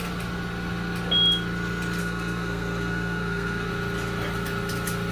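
Steady electrical hum of a running appliance, with one brief high beep about a second in and a soft knock near the end.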